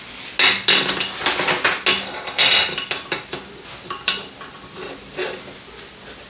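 Small steel gearbox parts clinking and tapping as they are handled and fitted by hand: a sharp clink about half a second in, a quick run of clinks over the next couple of seconds, then lighter scattered clicks.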